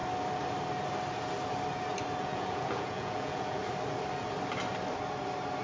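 Motor oil burning in open flames: a steady rushing noise with a steady hum underneath and a few faint crackles, about two, three and five seconds in.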